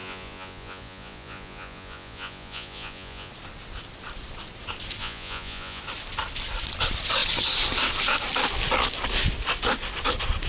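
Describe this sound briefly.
A dog panting fast and hard while tugging on a toy on a rope.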